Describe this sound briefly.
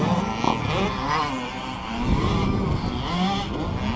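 Several dirt bike engines revving, their pitch repeatedly climbing and dropping and overlapping one another.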